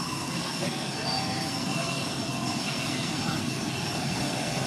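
Steady outdoor background: an even low rumble, like a distant engine, with a thin, high steady tone above it.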